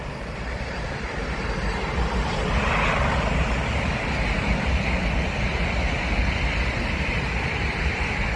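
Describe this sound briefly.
A DB ICE 4 high-speed electric train passes close by at speed. The rushing sound of its wheels on the rails builds up as it approaches, stays loudest with a steady higher hiss while the cars go by.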